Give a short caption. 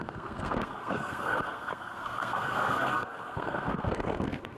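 A dishwasher's wash cycle heard from inside the tub through a waterproof camera: jets of water from the spray arms pelt the camera and the motherboard in a dense, uneven splashing.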